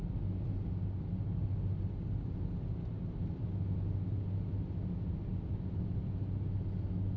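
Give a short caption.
Steady road noise of a car cruising at highway speed, heard from inside the cabin.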